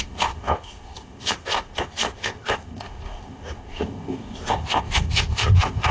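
Quick light taps, about four half a second in three short runs, as a round ink blending tool is dabbed against the edges of a small paper ticket to ink them. A low rustle of handling joins in near the end.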